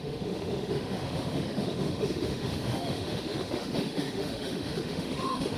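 Wind buffeting an outdoor phone microphone: a loud, rough, steady rumble that starts suddenly at the cut, with a few faint distant calls in it.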